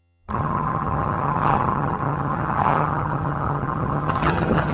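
Silent for the first half second, then a car's road and engine noise as heard from inside the cabin. A few sharp knocks or clunks come near the end.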